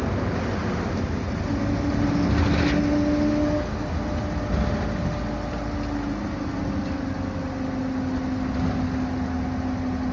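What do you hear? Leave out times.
Bus engine and road noise heard from inside a moving bus: a steady rumble with a hum that shifts up and down in pitch a few times, and an occasional sharp knock or rattle from the body.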